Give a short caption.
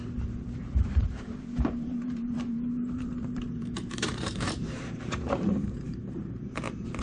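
Carpet being worked by hand at the wall edge during power stretching: the stiff backing scraping and rustling as it is pushed and pressed down along the baseboard.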